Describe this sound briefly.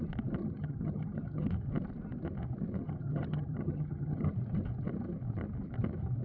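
Mountain bike rolling over rough, wet asphalt, heard from a bike-mounted camera: a steady rumble of the knobby tyres with a constant run of small knocks and rattles from the bumps, and some wind on the microphone.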